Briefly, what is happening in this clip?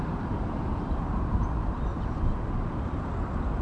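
Steady low rumble of heavy demolition-site machinery heard from a distance, with faint scattered higher clinks.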